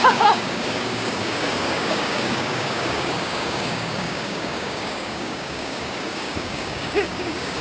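Whitewater rushing through a river rapids ride's channel: a steady, even rush of churning water. A brief voice cuts in at the very start, and again briefly about seven seconds in.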